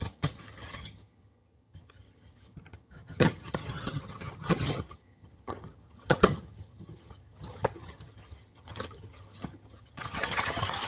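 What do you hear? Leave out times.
A taped cardboard box is opened by hand.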